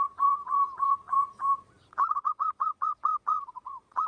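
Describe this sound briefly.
Zebra dove (perkutut) singing.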